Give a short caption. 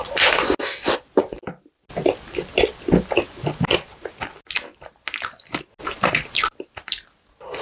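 Close-miked chewing and biting of soft, milk-soaked chocolate pies, cookies and chocolate bread, coming in bursts with short pauses, with sharp clicks of chopsticks and a fork against the ceramic bowl.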